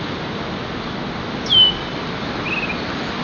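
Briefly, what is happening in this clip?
Baltimore oriole calling.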